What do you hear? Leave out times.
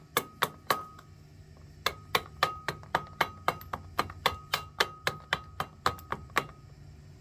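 Hammer tapping the planetary gear carrier onto its shaft in a Massey Ferguson 461 front-wheel hub: a long run of sharp metallic taps.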